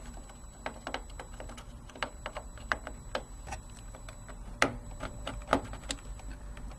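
Irregular plastic clicks and taps of memory modules being pushed into motherboard RAM slots and their retaining clips, with a few louder clicks about four and a half and five and a half seconds in. One module is in the wrong way round and will not seat.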